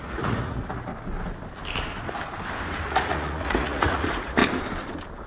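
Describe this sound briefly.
Footsteps, kit rustle and rattling gear of a team in combat kit moving up concrete stairs, with scattered sharp clicks and knocks.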